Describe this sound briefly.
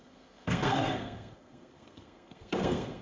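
A judoka thrown with a one-arm shoulder throw (ippon seoi nage) landing on the judo mat.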